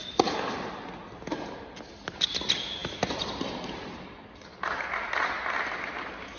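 Tennis ball struck back and forth with racket strings on an indoor hard court, the hits coming roughly a second apart, with short high squeaks of shoes on the court surface. About four and a half seconds in comes a two-second rush of noise.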